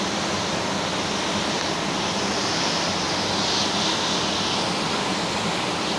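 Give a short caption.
Steady rushing noise of a paint spray booth's air handling.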